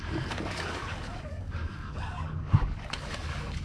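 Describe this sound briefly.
A hooked bluefish splashing and thrashing at the surface, mixed with rapid clicking from a spinning reel being cranked.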